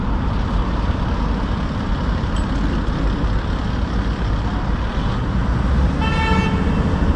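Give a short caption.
Road traffic heard from a bicycle in city streets.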